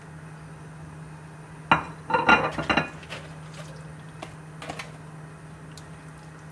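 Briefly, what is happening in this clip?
Ceramic plate and ingredients clinking and knocking against a stainless steel stockpot as garlic cloves, sliced root and herbs are tipped into the water.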